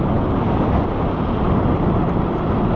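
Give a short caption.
Strong wind buffeting on an action camera's microphone as a BMX bike rolls fast downhill, a dense low rumble with a few light knocks from the bike.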